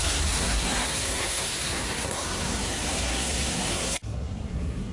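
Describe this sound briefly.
Water from a small waterfall spattering down a rock face, a steady rain-like hiss of falling drops.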